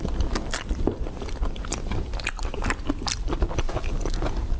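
Durian husk being pried apart by hand: the thick, fibrous rind crackles and creaks as it splits along its seams, with dense irregular snaps and scraping of the spiny shell.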